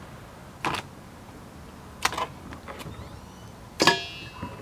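Knife chopping through cooked Dungeness crab shell on a wooden cutting board: a handful of sharp, irregularly spaced knocks. About three and a half seconds in, one knock carries a short metallic ring.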